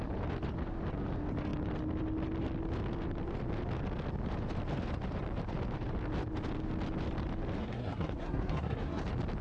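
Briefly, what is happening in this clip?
Porsche 718 GT4's flat-six engine under hard driving at track speed, heard from inside the cabin, its note climbing several times under a heavy, steady roar of wind and road noise.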